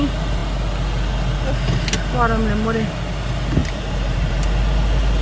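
A car's steady low rumble heard from inside the cabin.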